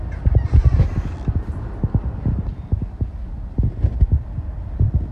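Footsteps on a hardwood floor: irregular low thuds, about two a second, loudest about half a second in.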